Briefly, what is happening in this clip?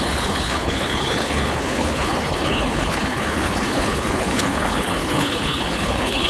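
Steady traffic noise of a busy city road: a low rumble and hiss, with faint high tones that come and go.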